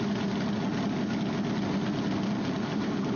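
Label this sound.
racing car engine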